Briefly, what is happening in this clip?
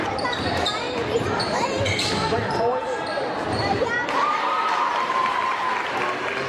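Basketball game sound in a gym: a ball bouncing on the hardwood, short squeaks from sneakers on the court, and a steady wash of crowd voices echoing in the hall.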